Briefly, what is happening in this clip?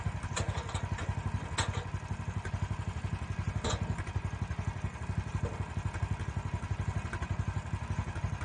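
Rangeroad RR6026 band sawmill's gasoline engine running steadily, a low hum with a constant whine. Over it come a few sharp knocks and clanks.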